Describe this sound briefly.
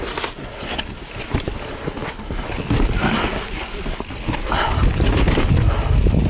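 Mountain bike descending rough dirt singletrack: tyres rolling over dirt and rocks, and the bike rattling and knocking over bumps, with wind buffeting the microphone.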